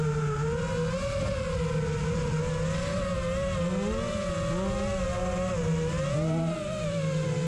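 FPV racing quadcopter's brushless motors and 5-inch propellers whining loudly, the pitch wavering up and down as the throttle changes.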